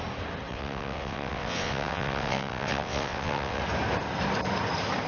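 An 8620-class steam locomotive pulling slowly into the platform, a steady rumble and hiss that grows louder as it draws alongside, with a run of sharp knocks and clanks from about one and a half seconds in.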